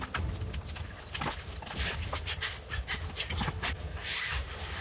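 Clothing rubbing against a lavalier microphone left in a shirt pocket while a shirt and tie are put on: muffled rustling with many sharp clicks and knocks, and a longer scrape about four seconds in.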